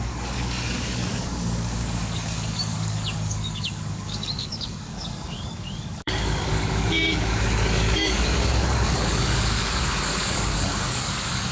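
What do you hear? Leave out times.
Outdoor ambience made of two spliced takes over a steady low engine hum. In the first, birds chirp repeatedly.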